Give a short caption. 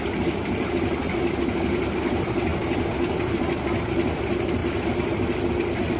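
Antonov An-2's nine-cylinder radial engine running steadily with its propeller turning, a steady even hum that does not change speed. The engine has been restarted after 17 years out of service.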